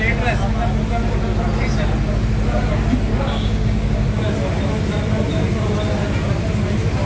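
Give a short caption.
A steady low engine hum runs under indistinct chatter.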